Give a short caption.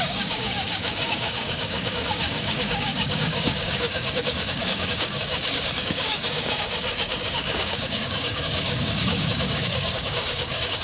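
HSP Pangolin 1/10-scale RC rock crawler's electric motor and gears whining with a steady high hiss as it drives close by through tall grass.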